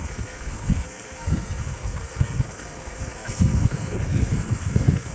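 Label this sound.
wind noise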